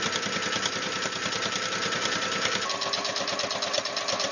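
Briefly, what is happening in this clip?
Brother electric sewing machine running at speed, stitching a straight hem through folded cotton fabric: a fast, even clatter of needle strokes over the motor's whine.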